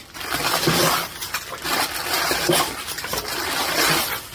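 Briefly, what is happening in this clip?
Paper cross-stitch patterns in plastic sleeves rustling and crinkling as they are handled and taken out of a cardboard box.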